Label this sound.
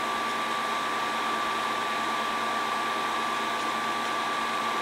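room tone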